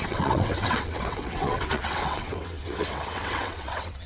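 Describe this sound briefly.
Scattered metal clanks and knocks from handling a Mikasa MVH-10 plate compactor whose engine won't start.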